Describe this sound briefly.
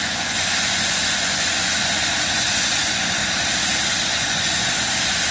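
Twin-turbine Eurocopter Dauphin helicopter running on the ground with its rotor turning: a steady, loud turbine whine and rush of rotor noise.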